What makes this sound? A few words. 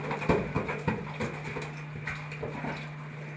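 gear scraping rock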